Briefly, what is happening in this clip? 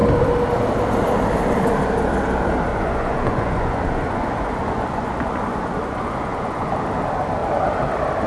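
A steady rushing noise with a few sharp knocks scattered through it.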